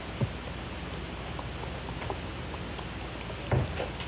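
Steady room hiss, with a soft knock about half a second in and a sharp, louder thump near the end.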